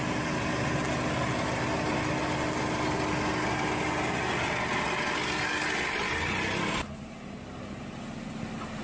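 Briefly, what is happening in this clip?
Dacia Duster SUV's engine running at low speed as it crawls over rough off-road ground, a steady hum.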